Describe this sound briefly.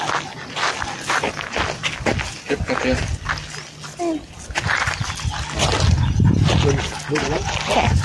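Footsteps crunching on a loose gravel and rock path, in irregular short crunches.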